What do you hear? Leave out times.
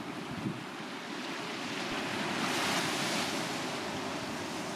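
Small waves breaking and washing up a sandy beach.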